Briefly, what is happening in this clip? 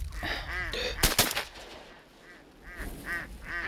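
Ducks quacking repeatedly from the hunters' decoy birds, broken by five or six loud shotgun shots.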